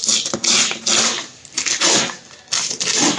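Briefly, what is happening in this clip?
Hands handling a cardboard shipping carton: scattered taps and scratches at the packing tape.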